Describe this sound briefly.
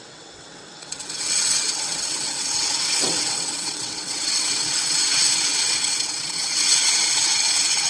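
Dry small tube pasta sliding off a ceramic plate and falling into a pot of boiling water.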